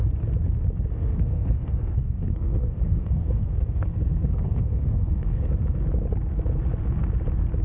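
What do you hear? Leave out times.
Steady wind rumble over the microphone on a moving bicycle, mixed with tyre and road noise.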